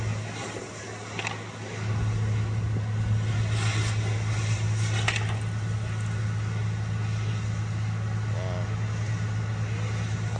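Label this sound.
fire engine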